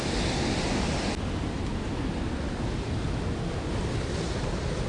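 Whitewater rushing through a small creek's rapids: a loud, steady rush with a heavy low rumble. The higher hiss drops suddenly a little over a second in.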